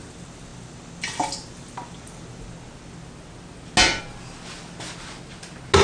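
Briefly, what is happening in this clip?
About a dozen separate clinks and knocks, some ringing briefly, as a stainless steel pot is handled and plates are set down into large glass jars of pickles in syrup.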